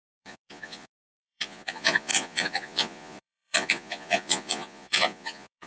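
Keys of a handheld calculator being pressed: a long run of light plastic clicks in quick, irregular bursts with short pauses between them, as a multiplication is keyed in.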